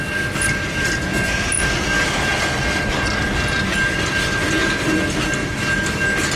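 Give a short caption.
Freight train boxcars rolling past: a steady noise of steel wheels on rail with irregular small knocks, and a thin high whine held on one pitch throughout.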